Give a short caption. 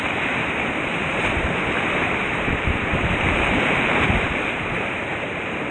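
Whitewater rapids rushing and splashing around a kayak running them, a steady loud wash of moving water, with an uneven low rumble of wind and water buffeting the camera microphone.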